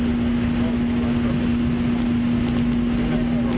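Jet airliner's engines running, heard inside the passenger cabin: a steady, loud rush of engine and airflow noise with a constant low hum running through it.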